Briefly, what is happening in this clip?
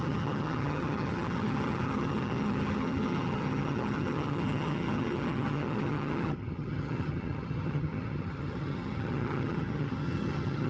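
Boeing 737-900 jet on final approach, its CFM56 turbofan engines running with a steady noise and a low hum that grows a little louder as it nears.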